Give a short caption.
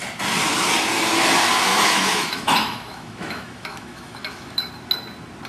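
Metal clinks and knocks as a workpiece is handled and clamped in a drill-press vise.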